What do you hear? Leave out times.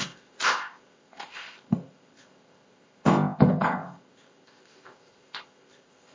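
An electric meat grinder and glass bowls being set down and shifted on a stone kitchen countertop.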